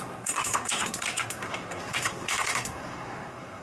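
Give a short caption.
Computer keyboard being typed on in several quick bursts of keystrokes with short pauses between them.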